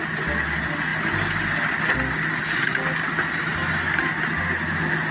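SANY wheeled excavator's diesel engine running steadily as the machine works its bucket.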